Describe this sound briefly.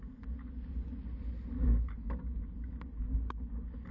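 Wind buffeting the microphone of a GoPro Hero2, a steady heavy rumble, over water rushing and splashing along a J80 sailboat's heeled hull at speed. Many sharp taps and knocks run through it, and the rush swells several times.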